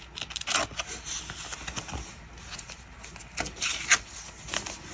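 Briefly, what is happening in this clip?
Pokémon trading cards being handled and slid into thin clear plastic sleeves.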